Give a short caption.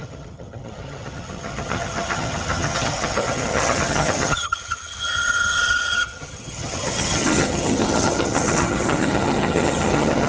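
Steam trains running on adjacent tracks, heard from beside a carriage: continuous rumble and wheel clatter that grows louder as the other train draws close and passes.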